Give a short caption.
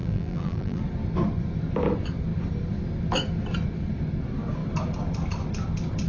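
Chopsticks beating raw egg in a small ceramic bowl.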